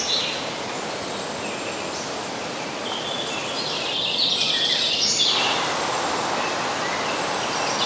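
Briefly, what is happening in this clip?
Woodland birdsong: several songbirds singing varied chirps.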